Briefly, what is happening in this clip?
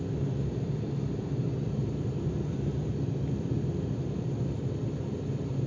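Road vehicle travelling at a steady speed, heard from inside the cabin: an even, low drone of engine and tyre noise with no marked changes.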